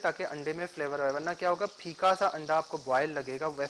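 A man talking continuously over the steady sizzle of battered eggplant pakoras deep-frying in a kadai of hot oil.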